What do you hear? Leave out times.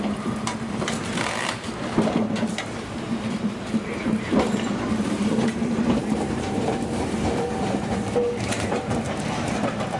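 1922 Birney single-truck streetcar running over the track and switches, its steel wheels clicking and knocking across rail joints and special work, over a steady low running hum.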